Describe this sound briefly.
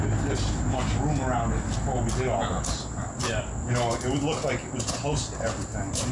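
A steady high-pitched insect trill under distant voices, with scattered sharp knocks.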